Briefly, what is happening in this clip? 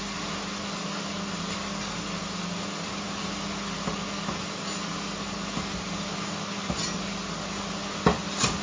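Knife chopping on a cutting board.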